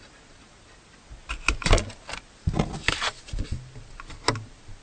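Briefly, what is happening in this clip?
Crop-A-Dile metal hole punch snapping 3/16-inch holes through cardstock index cards.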